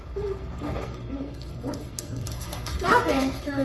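Indistinct speech, with a high-pitched voice, most likely a child's, growing louder near the end.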